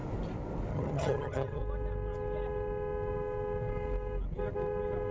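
A vehicle horn with two close pitches sounds about half a second in and is held for about three seconds. It breaks briefly and then sounds again. Under it runs the steady low rumble of the vehicle driving.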